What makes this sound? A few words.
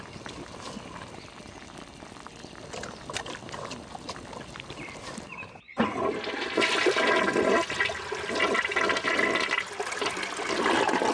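water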